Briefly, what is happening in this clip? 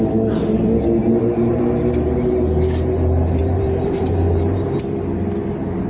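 Steady low drone of a running motor-vehicle engine, with a few faint clicks on top.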